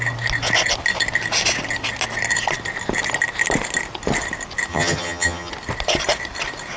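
Footsteps of someone walking and starting up stone steps, with a light metallic clinking and ringing in time with the steps from something small carried on the body. The clinks come irregularly, about one or two a second.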